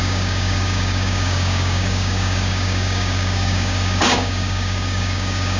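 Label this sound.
tractor engine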